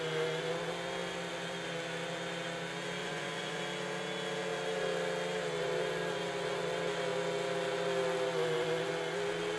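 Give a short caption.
FPV quadcopter's electric motors and propellers whining, the pitch rising and falling as the throttle changes.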